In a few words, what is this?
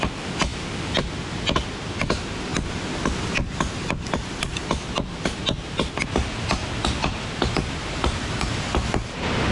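chopping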